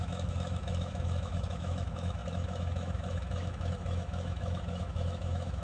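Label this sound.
airplane engine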